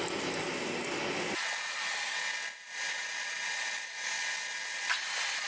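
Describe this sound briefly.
Jig-borer spindle turning a twist drill that is cutting out a broken tap jammed in a cylinder head's spark plug hole: steady machine running with metal-cutting noise.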